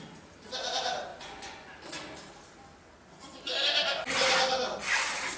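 Goats bleating: one bleat about half a second in, then a run of louder bleats about half a second each over the last two seconds.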